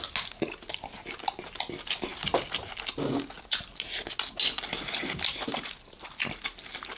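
Close-up eating sounds: chewing, with a man's hands pulling apart rice and fatty lamb. A few sharp clicks of a spoon against the metal serving platter come about three to five seconds in.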